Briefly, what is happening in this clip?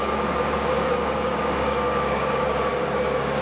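Steady drone of small propellers, a low hum with several whining tones that waver slightly in pitch now and then.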